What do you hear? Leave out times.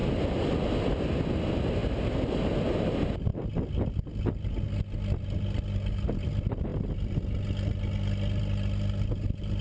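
Cirrus SR-20's six-cylinder piston engine at low landing power, buried under heavy wind rush on the microphone.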